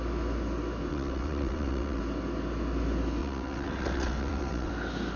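A steady low rumble, with a single sharp click a little before the end.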